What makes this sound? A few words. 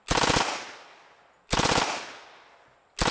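submachine gun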